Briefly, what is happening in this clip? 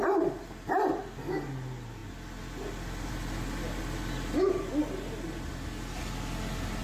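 Alabai (Central Asian Shepherd Dog) barking in short bursts.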